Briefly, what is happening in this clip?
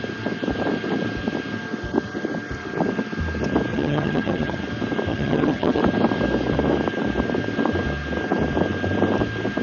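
Metal foil wrappers crinkling as they are peeled by hand off small half pans of watercolor paint: a dense, continuous run of small crackles.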